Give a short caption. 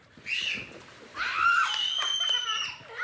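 Girls shouting and talking in a pool.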